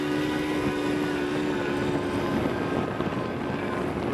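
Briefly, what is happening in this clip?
Quad bike engine running at a steady throttle while riding on sand.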